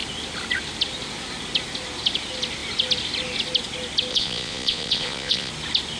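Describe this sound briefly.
Wild birds calling.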